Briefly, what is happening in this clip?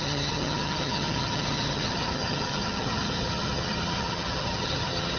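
Kawasaki ZX-6R's 636 cc inline-four engine pulling hard under a heavy rush of riding wind.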